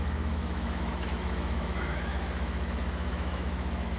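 Steady low electric hum of the aquaponic system's pump running.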